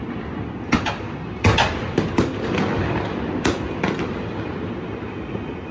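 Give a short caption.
Aerial fireworks bursting: a dense, continuous run of bangs and crackle.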